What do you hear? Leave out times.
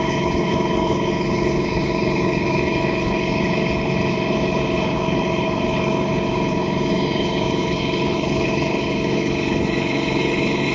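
A boat's engine running steadily at an even pitch, heard from on board.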